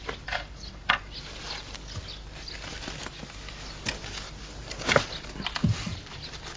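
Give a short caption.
Scattered light knocks and clicks from wooden furniture and panels being handled during a room search.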